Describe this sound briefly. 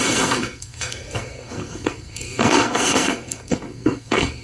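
Clicks and clacks of a clear plastic compartment storage case being handled, its lid unlatched and lifted off.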